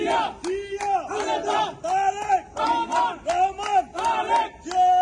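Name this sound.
crowd chanting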